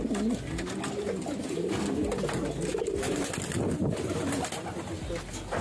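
Homing pigeons cooing: several low coos that rise and fall in pitch, overlapping one another.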